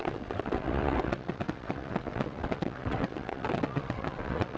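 Aerial fireworks shells bursting in a dense barrage, a fast, unbroken run of bangs with no pause.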